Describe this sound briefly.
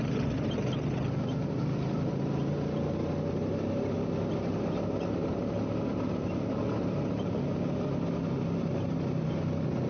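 ATV engine running steadily while riding, its pitch drifting gently up and down with the throttle, over a constant rushing noise.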